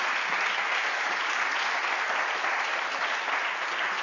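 Auditorium audience applauding steadily, a dense clapping that begins to fade near the end.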